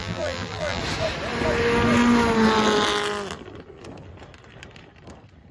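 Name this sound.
rally car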